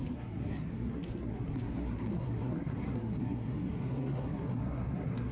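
Steady low engine rumble, unchanging in level, with faint clicks scattered over it.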